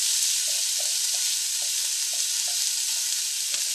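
Chopped onion sizzling steadily in hot oil in an Instant Pot's metal inner pot on sauté, with a wooden spoon stirring and scraping through it in short, repeated strokes.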